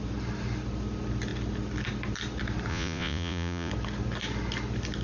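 Scattered small plastic clicks and snaps from a yellow Kinder Surprise toy capsule being handled and pried open by hand, starting about two seconds in. The sharpest click comes near the end, over a faint low hum.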